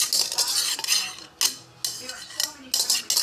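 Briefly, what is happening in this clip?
A metal spoon scraping against the inside of a cup to empty it into a bowl of batter.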